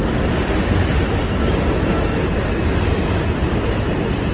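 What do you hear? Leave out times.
R160 subway train pulling out of the station and running past on the elevated track, its wheels clacking over rail joints.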